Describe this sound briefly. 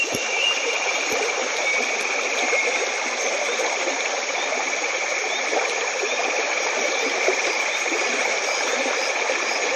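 A steady, even rushing noise that starts abruptly.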